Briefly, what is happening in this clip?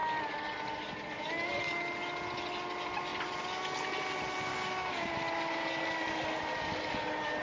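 Outboard motor of an RNLI inflatable inshore lifeboat running at speed, heard from a distance, a steady whine whose pitch drops and rises a few times.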